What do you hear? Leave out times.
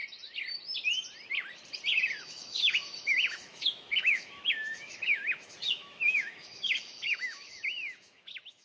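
Songbirds singing, several at once: overlapping clear whistled phrases that sweep down and up, quick chirps and fast buzzy trills.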